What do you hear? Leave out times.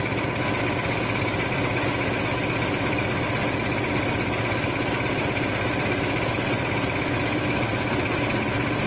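Sand barge's engine and unloading machinery running steadily: an unchanging drone with several fixed tones in it.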